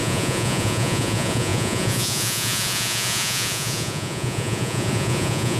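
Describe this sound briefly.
Air-powered vacuum lifter running.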